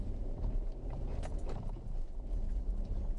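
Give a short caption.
4x4 driving over a rough dirt and gravel track, heard from on board: a steady low engine and road rumble, with the engine note rising and falling a few times and frequent rattles and clicks as the vehicle bumps along.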